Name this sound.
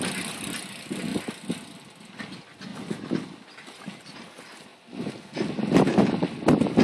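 bicycle ride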